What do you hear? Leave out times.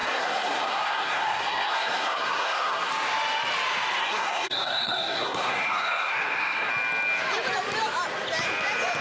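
A basketball bouncing on a hardwood gym floor as players dribble, amid voices and crowd noise in a reverberant gym.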